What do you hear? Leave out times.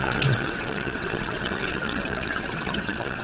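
Underwater scuba diving sound: a diver breathing through a regulator.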